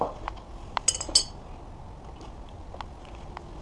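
Metal clinks and taps of a steel adjustable wrench being handled, with two bright ringing clinks a little after a second in.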